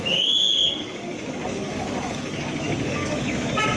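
Busy street traffic and background voices, with a short high whistle about half a second in and a brief car horn near the end.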